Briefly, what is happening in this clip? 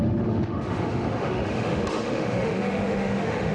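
A tank's engine running with a steady low hum amid clattering noise.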